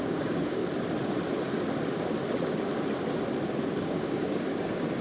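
Small rocky brook running between boulders: a steady, even rush of water.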